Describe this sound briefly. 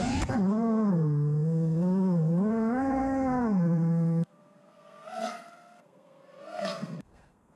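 FPV racing quadcopter's motors whining, the pitch rising and falling with the throttle.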